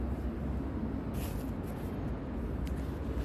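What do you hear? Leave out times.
Steady low rumbling background noise.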